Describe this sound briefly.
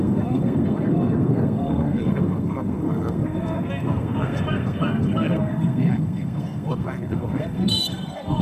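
Wind rumbling on the microphone over scattered voices and shouts on a soccer field.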